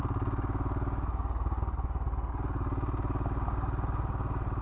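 Royal Enfield Himalayan single-cylinder motorcycle engine running steadily at low revs in an even train of firing pulses, riding slowly over a rough dirt track off-road.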